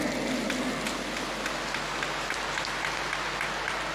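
Large audience beginning to applaud: scattered single claps over a steady crowd hum, coming more and more often toward the end.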